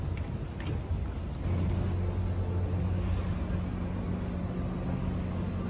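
Outdoor street ambience with traffic. About one and a half seconds in it changes to a steady low hum inside the station hall.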